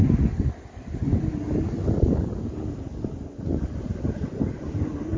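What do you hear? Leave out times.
Wind buffeting the phone's microphone.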